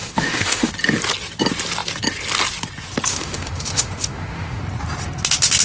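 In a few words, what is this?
slime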